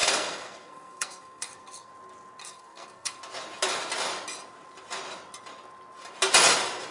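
Metal sheet pan of roasting asparagus shaken and shifted on the oven rack, with metal tongs clinking and scraping in the pan. There are three bursts of rattling and scraping with clicks between them, the loudest near the end.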